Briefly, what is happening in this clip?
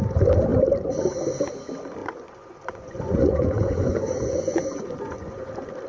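Scuba breathing through a regulator underwater.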